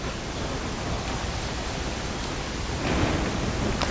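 Steady background hiss from the recording's noise floor, with a faint brief rustle about three seconds in.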